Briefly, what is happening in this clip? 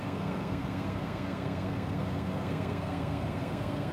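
Scania OmniCity bus heard from inside the saloon on the move: a steady engine drone with road noise.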